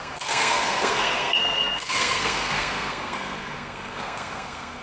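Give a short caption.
Badminton rackets striking the shuttlecock during a rally.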